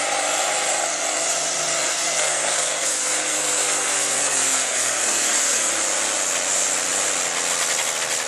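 Farm stock Case tractor's diesel engine at full throttle under heavy load, pulling a weight-transfer sled, with its exhaust blaring out of a stack pouring black smoke. The engine's pitch sags through the middle as the sled's weight bogs it down.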